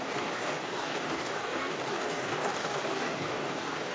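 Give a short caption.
Heavy rain falling on a car's roof, heard from inside the car: a steady, dense hiss.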